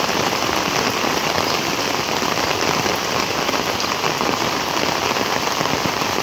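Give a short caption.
Heavy rain falling steadily onto flooded paddy fields, countless drops hitting the muddy standing water in an even, unbroken hiss.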